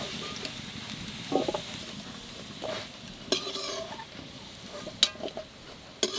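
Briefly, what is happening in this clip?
Potato wedges frying in hot oil in a metal kadai, sizzling as they are stirred and scooped out with a steel spoon.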